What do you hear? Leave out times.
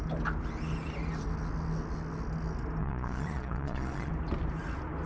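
Fishing reel being wound, creaking and ticking, while a hooked bream is played in, over a steady low hum and rumble.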